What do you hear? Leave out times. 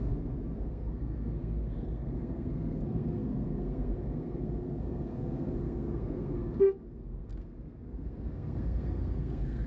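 Engine and road noise of a vehicle on the move, a steady drone.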